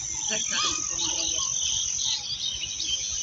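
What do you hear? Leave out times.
Crickets chirring in a steady, high, continuous trill.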